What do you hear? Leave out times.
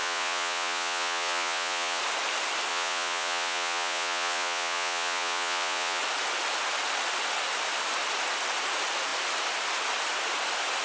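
Stream water rushing: a steady, even sound of running water.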